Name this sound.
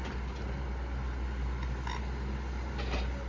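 excavator engine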